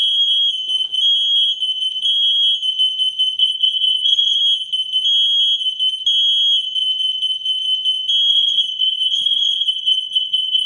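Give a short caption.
CPVAN SM11R interlinked smoke alarms sounding after being triggered: a loud, shrill, piercing tone with brighter beeps in repeating groups of three, the alarms screaming together.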